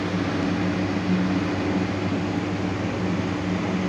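Steady hum over an even hiss from running ceiling fans and a humming sound system, with no other event.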